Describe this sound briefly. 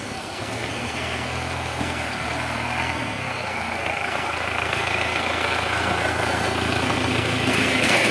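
A vehicle engine running steadily with a low hum.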